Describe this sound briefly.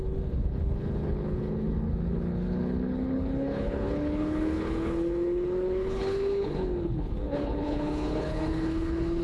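Supercharged 6.2-litre V8 of a 1,000 hp Hennessey Exorcist Camaro ZL1 1LE, with headers and straight-pipe exhaust, at full throttle from inside the cabin.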